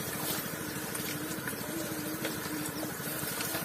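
Boat engine running steadily, a faint low pulsing drone with a wavering hum.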